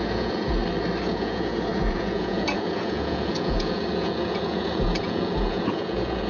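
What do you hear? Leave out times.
Hose-fed gas torch flame burning with a steady hiss while it heats a soldered copper water-line joint to soften the solder so the fitting can be pulled apart.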